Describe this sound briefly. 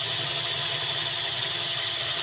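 Belt grinder running steadily while a Damascus steel blade is held against the belt, grinding the bevels at the final-grinding stage.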